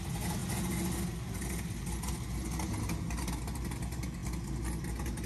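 Engine and exhaust of a classic first-generation Chevrolet Camaro running at low revs, a steady low rumble as the car rolls slowly past.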